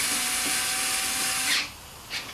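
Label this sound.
drill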